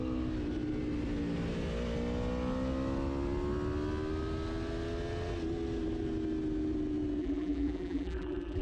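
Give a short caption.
Aprilia RSV4 Factory's V4 engine under way, revs climbing and falling again and again as the motorcycle accelerates, shifts and slows.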